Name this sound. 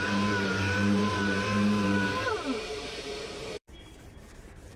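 orbital sander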